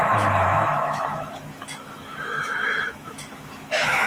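A person breathing out audibly, like a sigh: a longer exhale at the start that fades over about a second and a half, then a shorter, fainter one about two and a half seconds in.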